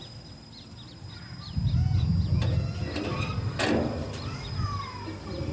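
A satellite dish's pole mount being turned by hand, with a sharp metallic knock about four seconds in. A low rumble sets in about two seconds in, and birds chirp faintly in the background.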